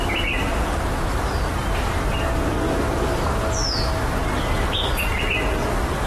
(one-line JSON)
{"title": "Hong Kong Trail Sec., Hong Kong - H017 Distance Post", "date": "2019-01-25 10:56:00", "description": "The seventeenth distance post in HK Trail, located at the east-west side of Pokfulam Village, with a pavilion nearby. You can listen to different kind of bird songs around.\n港島徑第十七個標距柱，位於薄扶林村東北面，附近有一涼亭。你可以聽到不同種類的鳥鳴。\n#Bird, #Cricket, #Bee, #Plane", "latitude": "22.26", "longitude": "114.14", "altitude": "230", "timezone": "Asia/Hong_Kong"}